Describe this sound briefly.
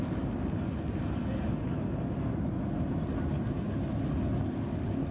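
A loud, steady, low rumbling drone fills the arena over the PA.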